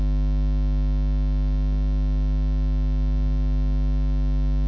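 Steady electrical hum: a low buzz with a stack of even overtones that holds unchanged and cuts off suddenly at the very end.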